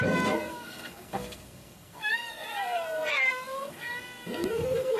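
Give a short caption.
A calico cat and orange tabby kittens meowing over and over, begging for food, with several calls often overlapping.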